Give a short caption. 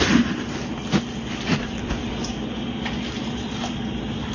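Wire whisk stirring a thickening cream sauce in a metal pan.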